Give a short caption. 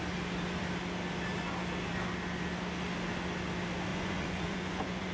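Steady drone of workshop machinery running, with a low hum under even noise.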